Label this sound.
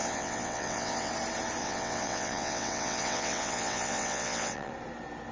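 spray can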